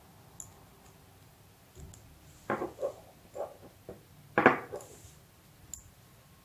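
Paracord strands rubbing and sliding against each other as a knot is worked, heard as several short, faint scraping rustles in the middle, the loudest about four and a half seconds in. A few faint high ticks come now and then.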